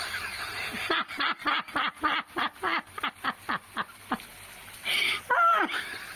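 Domestic ducks quacking in a rapid run of short calls, about five a second, each quack dropping in pitch; after a short pause a couple more quacks come near the end.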